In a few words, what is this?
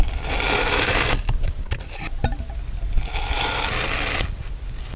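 kinetic sand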